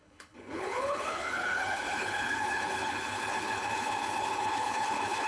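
A couple of clicks, then a Brandt stand mixer's motor starts up about half a second in, its whine rising quickly in pitch and then running steadily as the dough hook turns flour in the steel bowl.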